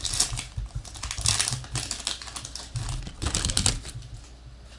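Football trading cards handled and slid against one another in the hands, short spells of clicking and rubbing card stock with pauses between.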